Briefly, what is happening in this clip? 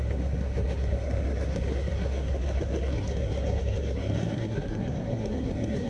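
Stihl MS880 two-stroke chainsaw engines idling steadily on a double-ended chainsaw mill, before the cut begins.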